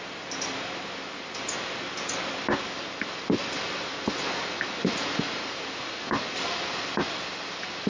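A tambour hook punching through stretched fabric as beads are chained on: irregular sharp clicks, about a dozen, a few much louder than the rest.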